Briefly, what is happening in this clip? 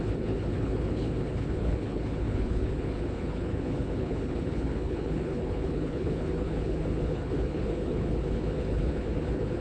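Steady drone of a 2022 New Flyer XD40 transit bus's Cummins L9 diesel engine and drivetrain, heard from inside the passenger cabin, with an even low hum that does not change.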